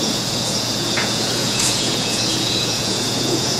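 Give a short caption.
Steady outdoor insect chorus, a continuous high trilling.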